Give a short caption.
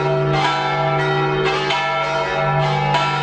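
Full peal of church bells.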